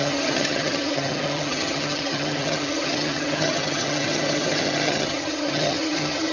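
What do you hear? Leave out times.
Kenwood electric hand mixer running at one steady speed, its beaters whisking pancake batter in a plastic bowl: a loud, even motor whine.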